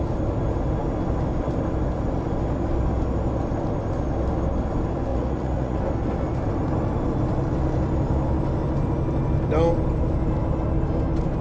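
Steady engine and road noise inside the cab of a moving semi truck, with a brief burst of voice about nine and a half seconds in.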